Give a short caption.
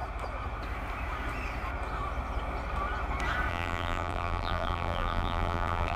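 Birds chirping and twittering over a steady low rumble that grows slowly louder.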